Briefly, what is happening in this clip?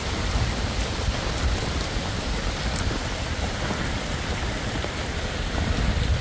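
Heavy rain falling steadily, an even hiss with no letup.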